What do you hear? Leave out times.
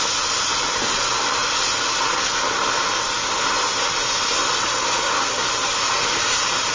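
Oxy-fuel cutting torch cutting through steel.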